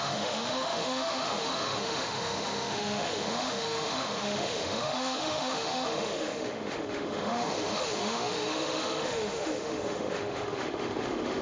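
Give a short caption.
Chainsaw cutting into a mahogany log, its engine pitch rising and falling under load.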